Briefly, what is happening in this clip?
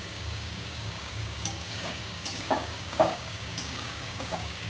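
Chicken pieces sizzling as they fry in a kadai, with a slotted spatula scraping and knocking against the pan as they are stirred.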